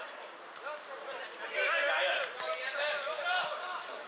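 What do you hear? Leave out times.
Shouts and calls from football players and onlookers across an open pitch, unclear as words.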